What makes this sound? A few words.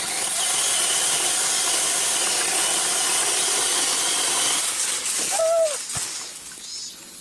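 chainsaw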